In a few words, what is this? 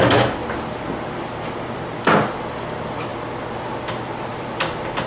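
lathe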